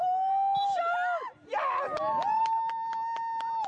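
A spectator's voice in long, loud, drawn-out yells without words: one held for about the first second and a half, and after a short break another held steady from about two seconds in until near the end.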